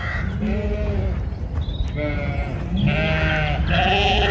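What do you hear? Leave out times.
A flock of Zwartbles sheep bleating faintly, about six short wavering calls.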